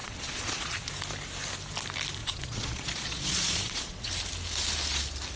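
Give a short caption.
Footsteps rustling and crunching through leafy undergrowth and dry leaf litter.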